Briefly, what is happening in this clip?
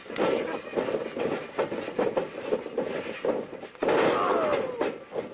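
Indistinct voices talking and calling out, with no clear words, mixed with short scuffling knocks.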